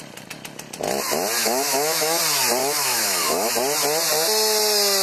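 Stihl MS 290 two-stroke gas chainsaw, quite loud. It idles for about a second, is revved up and down several times, then is held at a steady high speed near the end.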